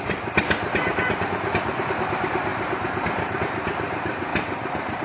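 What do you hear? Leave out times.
Horizontal single-cylinder diesel engine of a home-built công nông farm truck running steadily as the bare chassis is driven, with a rapid, even chugging pulse throughout.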